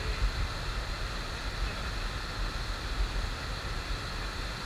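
Steady rushing water of a FlowRider surf simulator, its pumped sheet of water pouring up and over the ride surface.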